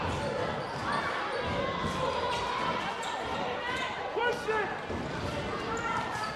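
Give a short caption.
A basketball dribbling and bouncing on a gym's hardwood floor, echoing in a large hall.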